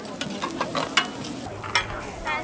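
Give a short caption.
Noodles sizzling in a large, hot wok while a metal spatula tosses them, with sharp clanks and scrapes of the spatula against the pan.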